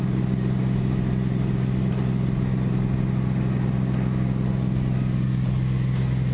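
Light high-wing aircraft's engine and propeller running steadily during the climb, a constant drone heard from inside the cabin.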